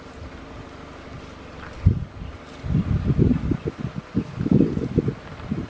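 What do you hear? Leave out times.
Car engine idling, heard from inside the vehicle, as a steady low hum.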